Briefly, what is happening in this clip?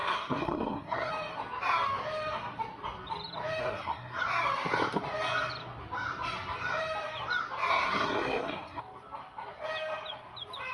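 A flock of chickens calling over one another without pause.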